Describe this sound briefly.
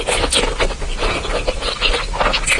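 Close-miked biting and chewing of crispy, sauce-coated fried meat: dense, irregular crunching throughout.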